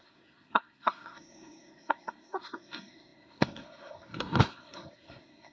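Junglefowl rooster clucking in short, scattered calls, with a few light clicks and two louder thumps around the middle.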